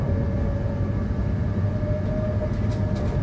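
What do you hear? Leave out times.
Electric commuter train running along the line, a Matangi electric multiple unit.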